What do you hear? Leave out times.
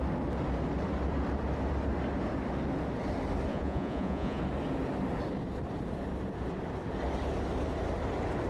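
Diesel freight locomotives, Alco road switchers, moving slowly past at close range: steady engine running and wheel-on-rail noise.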